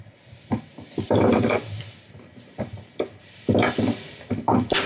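Scattered knocks, clinks and short rustles as a hydraulic hand pump and parts are handled on a steel workbench.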